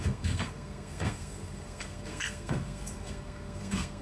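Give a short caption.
Scattered household knocks and clicks, irregular and sharp, as someone moves about the room handling things.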